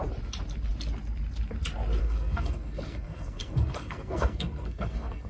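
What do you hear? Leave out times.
Close-miked mukbang eating: wet chewing and lip-smacking from two people eating rice and goat meat in broth with their fingers, heard as many small irregular clicks and smacks.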